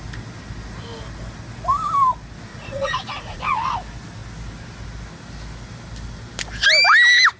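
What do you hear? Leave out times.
Children shrieking and squealing in excitement.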